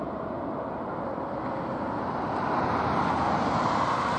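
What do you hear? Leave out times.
Steady roar of road traffic passing close by, mixed with the jet engines of an Airbus A320 landing and slowing on the runway.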